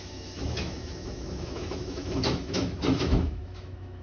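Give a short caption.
Train's double sliding doors closing.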